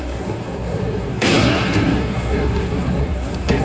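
A single loud bang about one and a half seconds in, fading over about half a second, over a steady murmur of a large stone hall.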